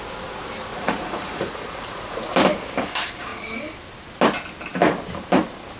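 Spank Spoon aluminium flat pedal and its small metal pins clicking and knocking against a hard tabletop as they are handled: a scattered run of sharp knocks, the loudest about three seconds in.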